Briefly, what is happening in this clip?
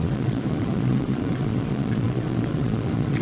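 A person chewing a mouthful of larb close to the microphone, with two spells of crisp crunching clicks, over a steady low hum.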